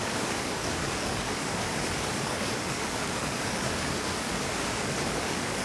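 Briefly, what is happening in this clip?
Small river waterfall pouring over rock into a pool: a steady, unbroken rush of falling and splashing water.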